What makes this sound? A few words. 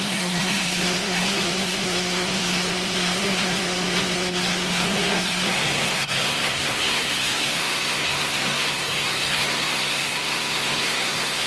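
edgebander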